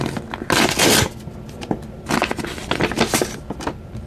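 A paper envelope being torn open by hand: one loud rip about a second in, then two shorter bursts of tearing and crinkling paper.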